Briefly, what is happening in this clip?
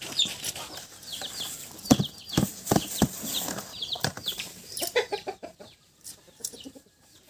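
Chickens calling.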